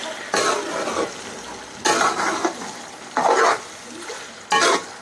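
Okra with onion and tomato frying in a pan, stirred with a spoon that scrapes the pan in four short strokes about a second and a half apart, over a faint sizzle.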